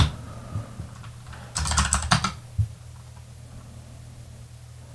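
Computer keyboard typing, faint: a couple of key clicks at the start, a quick run of keystrokes about two seconds in and one more shortly after, then near silence.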